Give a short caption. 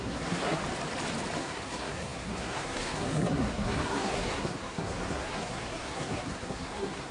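Wind buffeting the microphone over water rushing and splashing along the hull of a heeled sailboat sailing fast through choppy waves, swelling in surges as waves hit.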